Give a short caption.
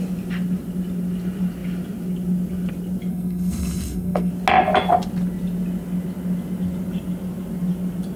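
Dishes and utensils clinking and knocking while French press coffee is made.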